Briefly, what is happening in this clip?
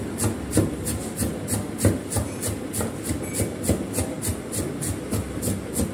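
A kitchen knife chopping green onions on a wooden cutting board.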